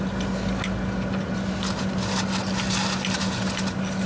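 Steady low hum of a car running, heard inside its cabin, with scattered faint clicks of chewing as a donut is eaten.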